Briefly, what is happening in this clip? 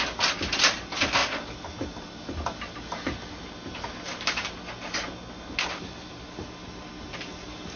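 Paper being handled.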